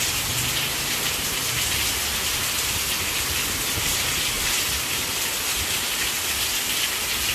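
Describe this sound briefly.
Steady rain falling: an even hiss of many small drops that keeps to one level, with no let-up.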